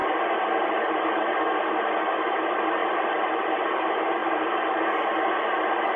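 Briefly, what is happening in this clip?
Steady hiss of an Icom IC-7300's receiver in FM mode on the 4 m band, squelch open with no signal coming in.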